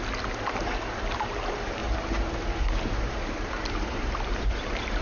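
Swimming-pool water lapping and faintly splashing around swimmers, with a few small sharp ticks and a low rumble underneath.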